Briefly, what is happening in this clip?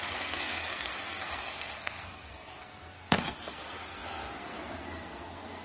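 Aerial firework shells bursting.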